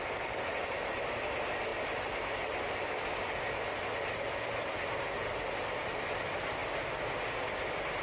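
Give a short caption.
G scale model freight trains rolling along garden railroad track, a steady clatter of wheels.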